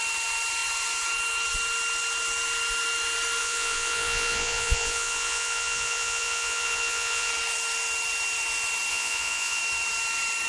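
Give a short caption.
Steam-driven Tesla disc turbine spinning a VW Bosch car alternator, over a hiss of steam.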